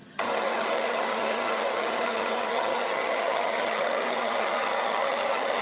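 Handheld hair dryer blowing steadily on curly hair: an even rushing blow with a constant low hum underneath. It starts suddenly about half a second in and holds the same level throughout.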